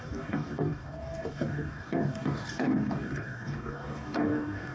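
Metal clunks and knocks from the feed handle and quill of a Rockwell Delta drill press head being worked by hand. There are four knocks, the loudest about three seconds in, and the last rings briefly.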